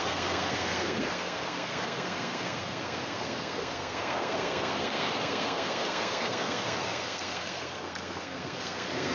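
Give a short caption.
Waves breaking and washing up a pebble beach, the surf rising and falling in slow surges.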